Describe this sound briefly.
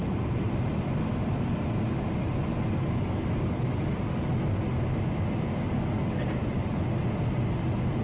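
Steady, even cabin noise of a Boeing 767-300 on its landing approach: jet engines and rushing airflow heard from a window seat beside the wing, heaviest as a low rumble.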